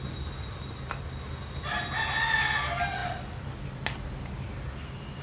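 A rooster crows once, about two seconds in, for a little over a second. There are two sharp clicks, one before the crow and one after it, over a steady low rumble.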